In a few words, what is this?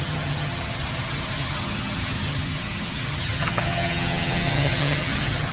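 car engine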